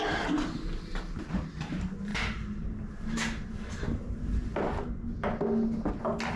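Scattered light clicks and knocks of motorcycle parts being handled and fitted by hand during reassembly, over a faint steady low hum.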